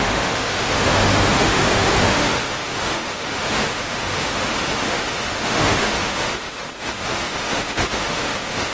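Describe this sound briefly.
Loud, even hiss of static on the analog FPV video link's audio channel. It swells and dips as the signal fades with range.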